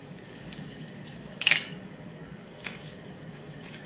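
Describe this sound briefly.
Hard-boiled egg being cracked against a plate.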